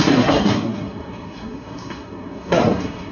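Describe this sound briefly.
Kitchen clatter from work at a stove counter.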